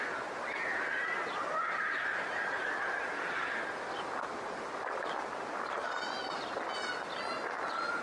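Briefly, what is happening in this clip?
Outdoor ambience with birds calling.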